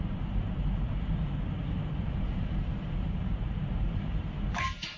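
A steady low rumble, then about five seconds in a single sharp shot from a Vulcan 3 PCP air rifle. The rifle has dropped below its regulator pressure, which the shooter says makes this pellet fall low.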